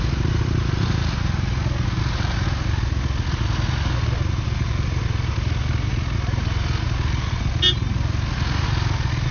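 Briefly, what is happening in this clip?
Motorcycle engines idling in stopped traffic, a steady low rumble.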